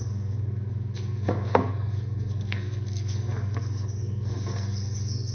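Steady low hum with a few soft paper rustles and light taps as a picture-book page is turned, the clearest about one and a half seconds in.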